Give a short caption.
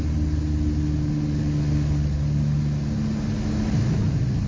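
de Havilland Canada Twin Otter's Pratt & Whitney PT6A turboprop engines and propellers running loudly through a landing on a sand beach, heard from inside the cabin beside the engine.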